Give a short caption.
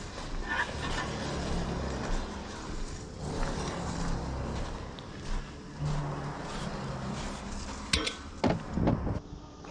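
Plate compactor being dragged across a gravel and asphalt driveway with its engine off: its steel base plate scrapes and rattles unevenly over the ground.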